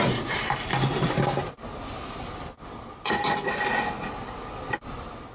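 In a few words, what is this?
wood scraping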